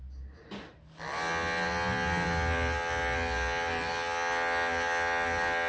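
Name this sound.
pet clippers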